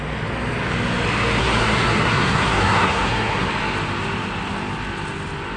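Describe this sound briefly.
Road traffic on a city street.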